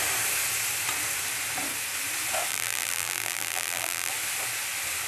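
Chopped vegetables sizzling in mustard oil in a nonstick frying pan while a wooden spatula stirs them, with light scrapes and taps against the pan now and then.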